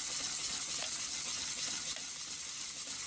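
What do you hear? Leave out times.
Brass Hero steam engine (aeolipile) running: steam hissing steadily from the jets of its spinning ball, with scattered small crackles and a few slight dips in the hiss.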